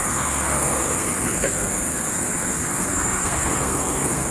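Steady outdoor background noise, a low rumble with a hiss over it, and one faint click about one and a half seconds in.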